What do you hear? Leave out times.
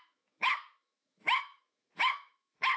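Miniature dachshund puppy barking in play.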